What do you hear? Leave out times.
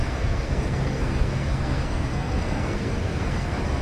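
Steady low outdoor rumble with a few faint ticks.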